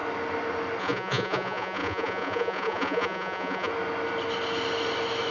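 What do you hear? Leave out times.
Metal lathe running steadily with a constant mid-pitched hum, turning a pulley part in the four-jaw chuck while a light cut is taken on it.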